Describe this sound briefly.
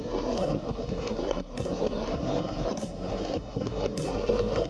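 Waterfall pouring and splashing close to the microphone: a loud, steady rush of falling water.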